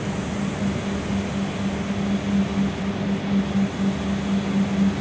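Interior noise of a Gillig low-floor city bus under way, heard from inside the cabin: steady engine and road noise with a low hum that pulses at an even rhythm.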